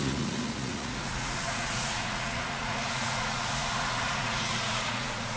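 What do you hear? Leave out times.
Diesel engines of large harvest machinery running steadily, several engine tones overlapping.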